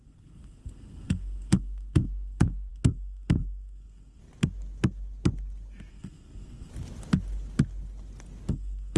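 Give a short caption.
A rock striking the side of a trekking pole.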